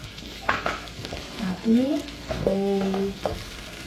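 Food sizzling steadily on an electric teppanyaki grill plate as hot dogs, crab sticks and fish balls fry, with a few sharp clicks. Two short vocal sounds come through around the middle, the first rising in pitch.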